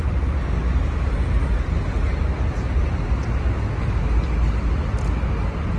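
Steady city road-traffic noise, mostly a low rumble with no single vehicle standing out.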